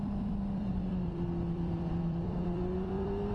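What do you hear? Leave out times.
Motorcycle engine running under changing throttle on a winding road, its pitch rising and falling through the bends.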